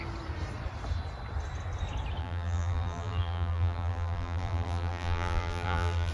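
Wind rumbling low on the microphone, growing stronger toward the end, with a few faint bird chirps, one right at the start.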